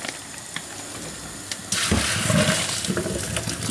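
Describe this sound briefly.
Hot pasta water and noodles poured from a pot through a plastic colander into a stainless steel sink.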